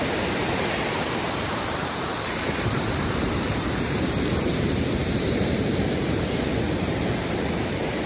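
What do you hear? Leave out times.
Ocean surf and wind on the microphone: a steady, deep rushing noise that swells and eases without a break.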